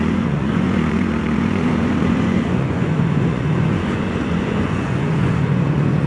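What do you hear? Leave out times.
Honda CB300R's single-cylinder four-stroke engine running steadily on the move, with wind rushing over the microphone.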